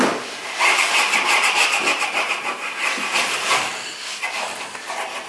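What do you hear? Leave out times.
Wax crayon scribbling on a sheet of paper over a wooden tabletop: quick back-and-forth scratchy strokes. A brief soft bump.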